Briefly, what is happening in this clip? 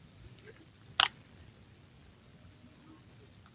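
Mostly quiet, with a few sharp clicks and snaps, about four, from hands pulling a tilapia free of a fine nylon fishing net.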